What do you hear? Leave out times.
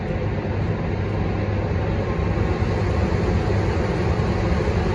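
Class 90 electric locomotive standing with its equipment running.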